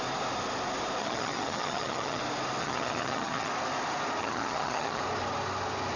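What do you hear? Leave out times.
Class 628-type diesel railcar running under power as it pulls out.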